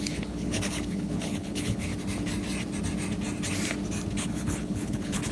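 Pencil writing on a paper workbook page: faint, quick scratching strokes as the words "scalene triangle" are written out by hand, over a faint steady hum.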